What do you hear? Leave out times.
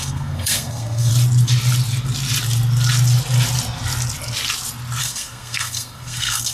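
Hand kneading raw minced beef with grated onion and spices in a glass bowl.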